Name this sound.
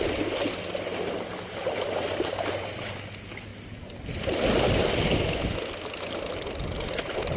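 waves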